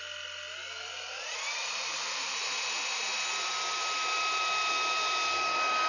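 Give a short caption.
Viomi A9 cordless handheld vacuum cleaner with its electric turbo brush, running over a fabric stool cover.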